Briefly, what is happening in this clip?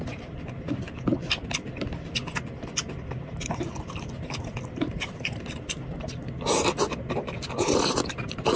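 Noodle soup being eaten close to the microphone.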